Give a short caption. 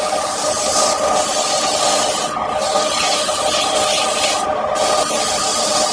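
Wood lathe running with a steady hum while sandpaper is held against the spinning wooden workpiece, making a continuous rubbing hiss. The hiss drops out briefly several times.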